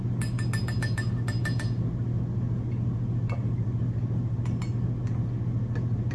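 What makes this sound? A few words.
glass clinking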